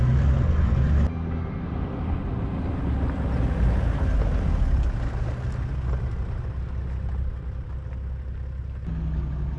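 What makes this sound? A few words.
vehicle engine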